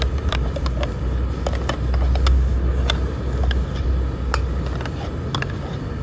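Irregular light ticks and pops as thick apple puree drops from a plastic jar into a hot non-stick pan, two of them sharper about two and a half and four seconds in, over a low steady rumble.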